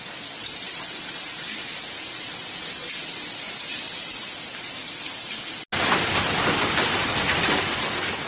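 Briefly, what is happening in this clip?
Steady hiss of a heavy downpour.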